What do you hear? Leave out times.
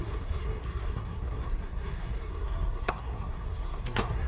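Steady low drone of running plant-room machinery, with three sharp metal clicks as a press tool's jaws are handled and set onto a copper press fitting.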